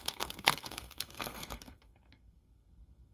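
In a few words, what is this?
plastic bag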